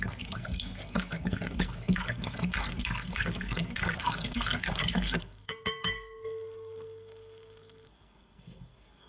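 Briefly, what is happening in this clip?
Kitchen mixing sounds in a bowl.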